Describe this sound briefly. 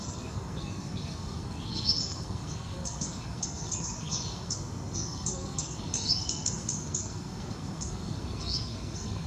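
Small birds chirping in quick, high, scattered chirps throughout, over a steady low background noise.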